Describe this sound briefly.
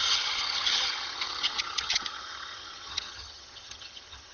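Off-road trail motorcycle running as it rides along a flooded track, heard from a camera on the rider.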